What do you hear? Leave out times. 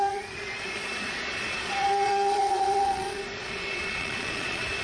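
CNC router spindle whining steadily as the bit routes grooves into the board.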